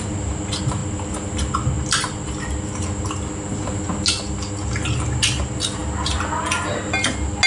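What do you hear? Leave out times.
A person eating with chopsticks: chewing and mouth sounds, with irregular light clicks of the chopsticks on ceramic bowls and plates.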